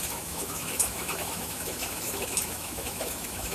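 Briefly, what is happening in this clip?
Light rain.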